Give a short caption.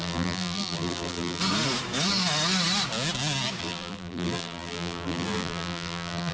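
Youth dirt bikes racing past one after another through deep mud, their engines revving up and down with the throttle as each rider accelerates close by.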